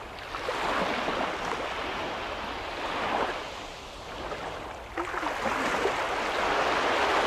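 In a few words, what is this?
ocean waves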